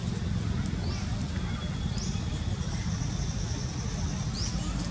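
Steady low rumble of wind on the microphone outdoors, with a few short, rising, high-pitched chirps and a thin high whine in the middle.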